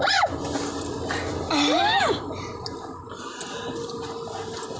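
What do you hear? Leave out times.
A young child's high-pitched wordless vocal sounds.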